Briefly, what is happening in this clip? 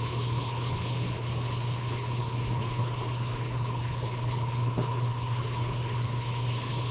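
A steady low mechanical hum with a thin high tone held above it, and scattered light metallic clicks from hand tools at the differential's axle seal.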